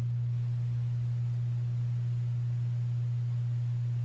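A steady low hum: one unchanging tone with nothing else heard over it.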